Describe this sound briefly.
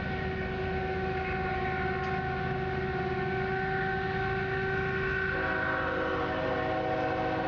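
Diesel locomotives of a BNSF freight train approaching and passing, growing slowly louder, with a steady high whine held throughout.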